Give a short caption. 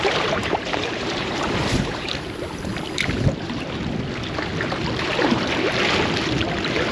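Gusty wind buffeting the microphone over choppy water lapping against a rocky bank, a steady rushing noise.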